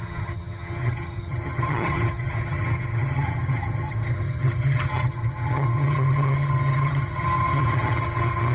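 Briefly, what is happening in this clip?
Mazda MX-5's four-cylinder engine running hard inside the stripped, roll-caged cabin on track, its note rising and falling, with road and wind noise.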